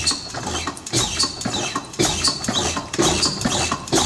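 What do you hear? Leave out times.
1905 MAN DM10 single-cylinder diesel engine starting.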